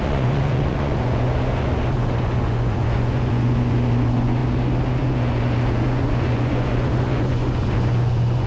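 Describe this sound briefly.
Honda CB1000R's inline-four engine running at a steady, even pitch over a constant rushing noise.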